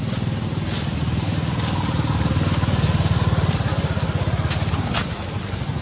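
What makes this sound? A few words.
vehicle engine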